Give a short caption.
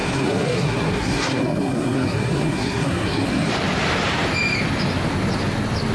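A long rake of empty steel coal hopper wagons rolling past: a steady rumble and clatter of wheels on rail.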